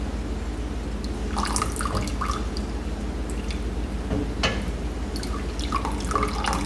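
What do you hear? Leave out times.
Citric acid solution trickling and dripping from a glass measuring cup into a pot of hot milk, in short faint splashy spells while it is stirred in to curdle the milk, with a couple of light knocks.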